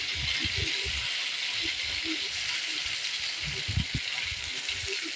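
Batter-coated idli pieces deep-frying in hot oil: a steady sizzling hiss with small crackles, and one sharper pop about four seconds in.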